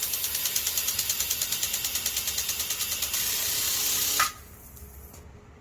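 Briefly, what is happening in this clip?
Orbit Yard Enforcer motion-activated sprinkler firing.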